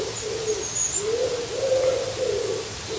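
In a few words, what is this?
pigeon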